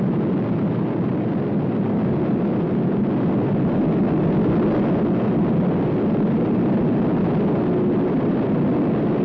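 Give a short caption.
Original recorded sound of the 1956 Zuni thermonuclear surface burst: a steady, dense low rumble with faint held tones inside it and no distinct bang.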